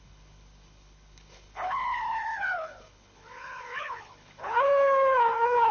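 An animal's long howling calls, three in a row. The first falls in pitch, the second rises and falls, and the third, the loudest, is held and then slowly falls.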